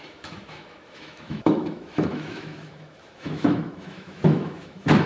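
About five wooden knocks, irregularly spaced, each with a short low ring, as a sheet of OSB is knocked and pressed into place on a wooden frame. The last is the loudest.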